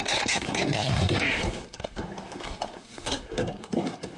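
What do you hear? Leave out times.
Hand-work on flexible plastic conduit and a plastic electrical box: irregular clicks, knocks and rustles of the tubing being handled and of blue-handled cutters and pliers at work.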